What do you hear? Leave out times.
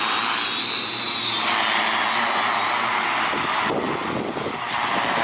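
Tarot T810 hexacopter's six 320kv motors spinning 15-inch carbon propellers in flight: a continuous whirring drone with a thin high motor whine, swelling louder and fading several times as the craft moves about.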